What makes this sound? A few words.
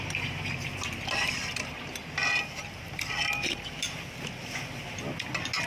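ladle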